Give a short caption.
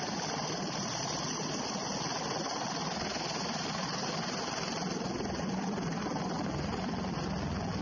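CV-22B Osprey tiltrotor running on the ground with its proprotors turning, a loud, steady rotor and engine noise.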